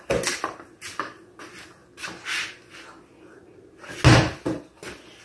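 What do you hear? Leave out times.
Scattered knocks, shuffles and footsteps on a concrete floor.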